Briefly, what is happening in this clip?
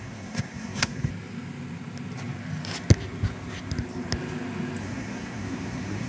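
Chicken and potato curry simmering in a kadai on a gas burner: a steady bubbling hiss over a low hum.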